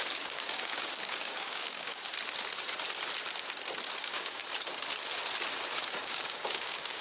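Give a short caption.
A large flock of racing pigeons bursting out of a transporter truck's crates, hundreds of wings clattering together in a dense, steady flutter.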